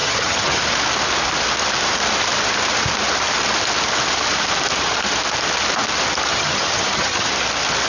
sudden ice rain, and it suddenly stops
(Sony PCM D50)